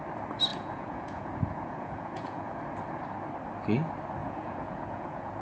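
A few faint, scattered clicks of a computer mouse as a page is scrolled, over a steady background hiss.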